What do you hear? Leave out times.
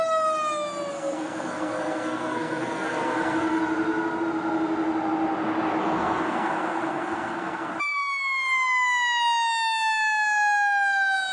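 Fire truck sirens on emergency response, one apparatus after another. First a long wail falling slowly in pitch.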